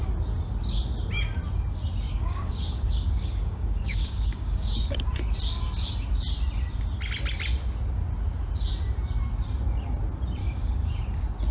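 Birds chirping: short, high, downward-sweeping chirps repeated every second or so, over a steady low rumble. A brief rattle of clicks sounds about two-thirds of the way through.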